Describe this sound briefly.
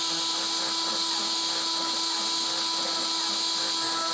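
CNC router spindle spinning a V-bit at a steady speed over plywood: an even, high whine with a strong hiss that holds without change.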